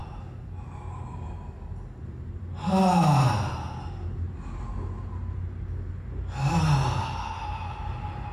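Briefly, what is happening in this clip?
A man breathing deeply through the mouth while holding a strained back-arching stretch.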